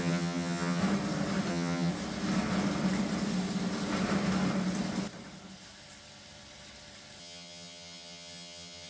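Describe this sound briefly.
Homemade four-knife disc wood chipper, belt-driven by an electric motor, running steadily.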